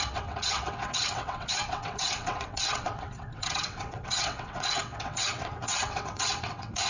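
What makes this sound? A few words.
ratchet wrench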